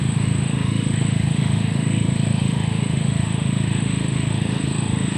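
A steady low engine drone, even in pitch and level.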